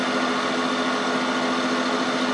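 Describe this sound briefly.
Metal lathe running steadily while a carbide insert takes a light facing cut across a stainless steel bolt.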